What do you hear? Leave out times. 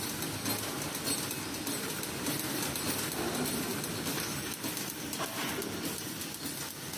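Automatic plastic-spoon feeding and flow-wrap packing machine running: a steady, dense mechanical clatter with rapid clicking.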